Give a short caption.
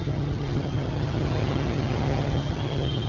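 Busy city street traffic: a steady rumble of passing vehicle engines.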